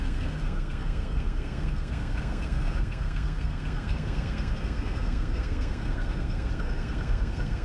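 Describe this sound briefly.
Large diesel truck engine idling with a steady low rumble.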